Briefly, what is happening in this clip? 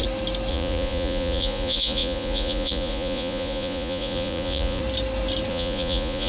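Light metallic clicks and clinks of screws being turned in by hand into the flange of a homemade pipe tool bolted to a ZF S5D gearbox case.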